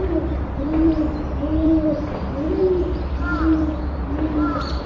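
Chimpanzee hooting: a long, regular series of low hoots, about two a second and alternating between a lower and a higher pitch, with short shrill calls joining near the end.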